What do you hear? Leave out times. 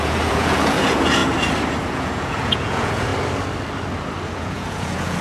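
Road traffic with heavy diesel trucks and other vehicles passing one after another, each pass swelling and fading over a steady low engine drone.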